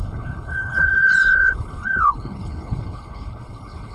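Low rumble dying away after a distant explosion, recorded outdoors on a phone. About half a second in, a steady high whistle sounds for about a second, followed by a short rising-then-falling whistle.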